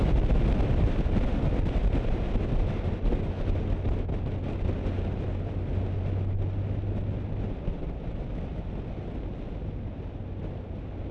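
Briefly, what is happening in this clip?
Heavy wind buffeting on the microphone of a camera mounted outside a Porsche 944 at track speed, with the engine running underneath.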